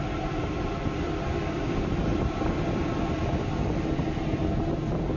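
Steady drone of a ship's engine heard from the open deck while underway, a few low held tones under an even rush of wind and wake water along the hull.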